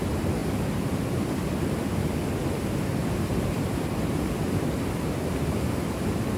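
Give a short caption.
Mountain stream rushing over boulders in small cascades: a steady, dense white-water rush with no letup.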